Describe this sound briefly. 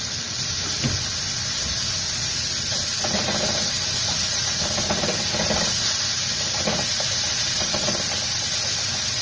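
Shaved beef searing on high heat in a frying pan with mushrooms and vegetables, a steady sizzle, broken by a few sharp knocks.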